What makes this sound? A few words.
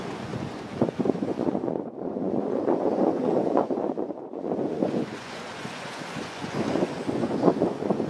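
wind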